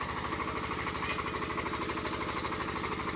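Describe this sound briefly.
Korean-made single-cylinder diesel engine of a Cambodian 'tang-tang' farm machine running steadily, getting gradually louder.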